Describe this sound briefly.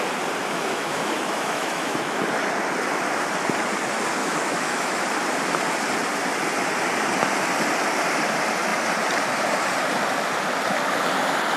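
Mountain river rushing over rocky rapids: a steady, even rush of water.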